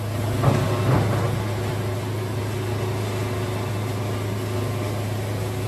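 Wood-Mizer LT70 band sawmill running steadily, its bandsaw blade cutting lengthwise through a white oak log. The cut is fed slowly because the blade is dull.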